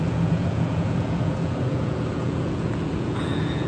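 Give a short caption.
Crane's engine idling, a steady low mechanical hum.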